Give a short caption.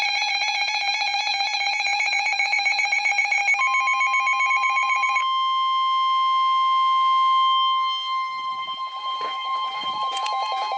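Weather radios sounding a severe thunderstorm warning alert.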